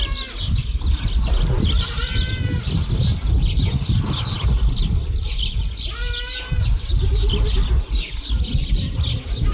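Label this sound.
goat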